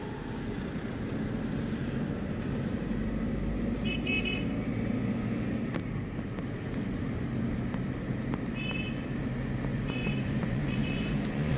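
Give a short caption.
Road traffic noise heard from a moving vehicle, a steady low engine and tyre rumble.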